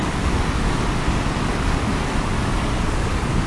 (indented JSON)
{
  "title": "laaksum: wäldchen - the city, the country & me: copse",
  "date": "2011-07-02 16:08:00",
  "description": "wind blowing through the trees, voices\nthe city, the country & me: july 2, 2011",
  "latitude": "52.85",
  "longitude": "5.41",
  "altitude": "1",
  "timezone": "Europe/Amsterdam"
}